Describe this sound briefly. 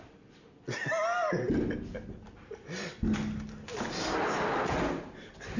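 Camera-handling knocks and rustling.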